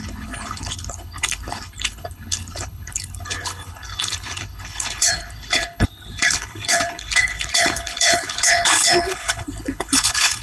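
A stainless steel bowl knocked again and again, giving sharp metallic clinks that each ring briefly at the same pitch. They start about three and a half seconds in and come in an irregular run until near the end.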